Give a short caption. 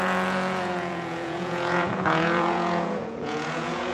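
A race car's engine being driven hard, its pitch climbing and dropping again and again as it revs and shifts.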